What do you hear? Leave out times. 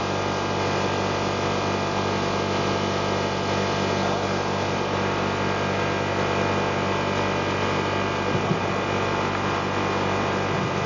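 Blown film extrusion plant running: a steady machine hum made of several steady tones.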